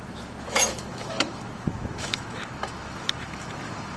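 Footsteps and light scuffs and clicks on a concrete lot, with one dull thump about two seconds in, over a steady low hum.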